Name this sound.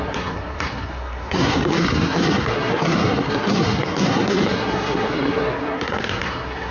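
firework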